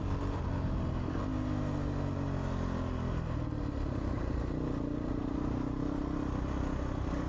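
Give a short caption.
KTM Duke 390's single-cylinder engine through an Akrapovič long-can slip-on exhaust fitted with its dB killer, ridden in traffic.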